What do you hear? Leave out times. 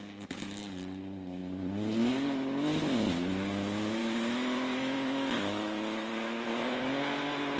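Rally car engines revving hard at full throttle, the note climbing steeply, dropping off sharply and climbing again several times as the drivers shift gear and lift off.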